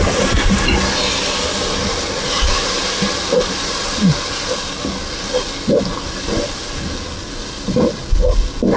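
Blended tomato sizzling and hissing in a pot of hot oil, ghee and fried onions, the sizzle dying down gradually after a sharp knock at the start. Near the end a wooden spoon stirs and knocks against the pot.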